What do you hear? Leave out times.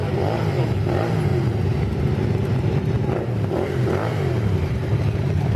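A group of motorcycles running together, one bike after another revving and pulling away close by, so the engine pitch keeps rising and falling over a steady mass of idling engines.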